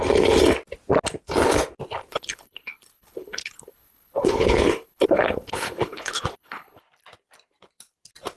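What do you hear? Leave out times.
Close-up eating sounds: slurping of thin wheat noodles and broth from a spoon.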